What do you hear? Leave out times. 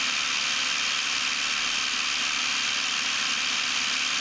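Cessna 172 cabin noise in level flight: the piston engine and propeller drone steadily and loudly, unchanging throughout.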